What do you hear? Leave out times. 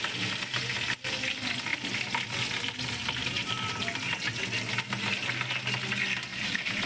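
Cumin and green chillies frying in hot oil in a steel kadhai: a steady sizzle with many fine crackles.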